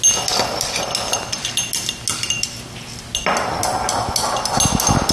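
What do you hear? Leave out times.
Porcelain pestle stirring and clinking against a porcelain mortar while mixing wet calamine lotion paste.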